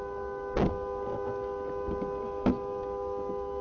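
A two-tone car horn sounding steadily without a break after a crash. Two short knocks come about a second in and at just under three seconds.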